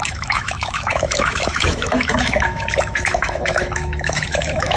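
Water sloshing and splashing in a glass bowl as a hand swishes through it, with a quick, uneven run of small splashes and drips.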